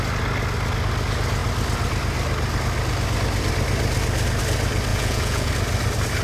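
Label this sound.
freight train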